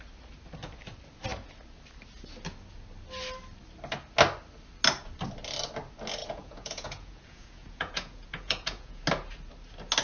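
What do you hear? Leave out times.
Hand socket ratchet clicking in short runs as the cowl bolts are turned out, mixed with scattered knocks and clicks of tools against the car's plastic trim.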